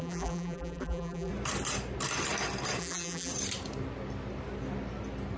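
Metal measuring spoons clinking and scraping against a wooden salt box as salt is scooped out: a run of small clicks lasting about two seconds, starting one and a half seconds in.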